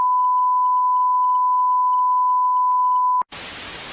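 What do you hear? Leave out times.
Television test-card reference tone.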